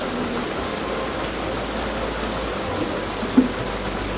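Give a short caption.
Steady rushing of a fast-flowing, rocky mountain stream running high.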